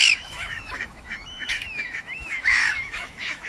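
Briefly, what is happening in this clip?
A mixed flock of mallards, geese and black-headed gulls calling, with many short calls overlapping throughout and some gliding in pitch.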